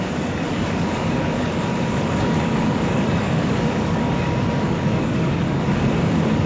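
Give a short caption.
A John Deere S660 combine running steadily: a constant loud mechanical drone with a few faint, steady whines over it.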